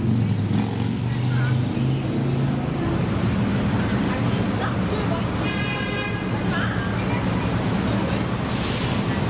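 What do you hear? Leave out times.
Steady low rumble of street traffic and idling vehicles, with indistinct voices of people nearby.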